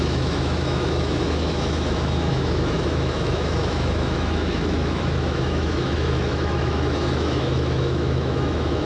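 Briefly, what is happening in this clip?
Diesel-electric freight locomotives working under load with a steady low engine drone, over the continuous rumble of a loaded coal train's cars.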